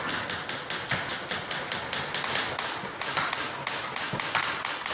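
Manual typewriters clacking as keys are struck, rapid, irregular keystrokes, several a second.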